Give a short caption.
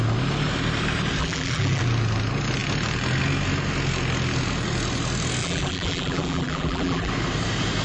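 Vehicle engine running and revving up and down again and again, its pitch falling and rising repeatedly, over a steady hiss.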